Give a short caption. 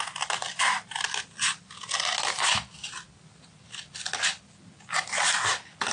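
Scissors cutting through metallized card in a run of short, irregular snips.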